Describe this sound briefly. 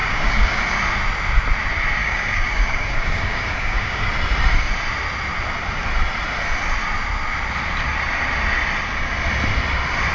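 Wind buffeting a helmet-mounted GoPro's microphone while riding a bicycle, a gusty low rumble over a steady hiss.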